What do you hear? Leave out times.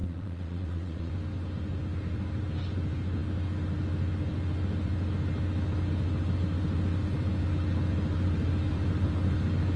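Steady low hum of room noise picked up by a webcam microphone, growing gradually louder.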